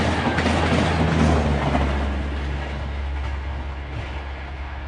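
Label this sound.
passenger train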